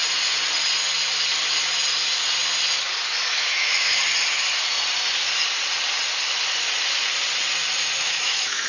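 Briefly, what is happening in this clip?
Angle grinder with a cutoff disc running and cutting a steel bar, a dense hiss over the motor hum.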